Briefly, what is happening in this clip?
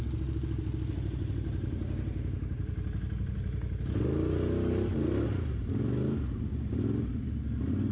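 ATV engine revving up and falling back over and over as the quad works through mud and rocks.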